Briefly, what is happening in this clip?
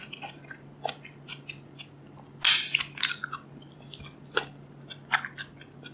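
Close-miked chewing and mouth noises.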